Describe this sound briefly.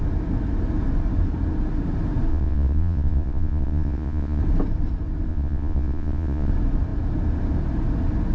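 Car driving on a town street: a steady low rumble of engine and tyres on the road.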